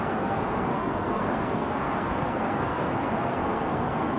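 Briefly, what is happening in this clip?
Airliner jet engines running with a steady, even roar that holds its pitch throughout.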